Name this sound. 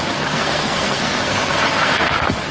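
knocking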